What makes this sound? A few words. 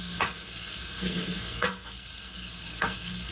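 knife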